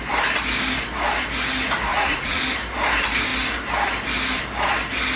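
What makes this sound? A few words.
rowing machine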